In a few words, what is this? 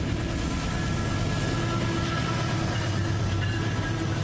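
train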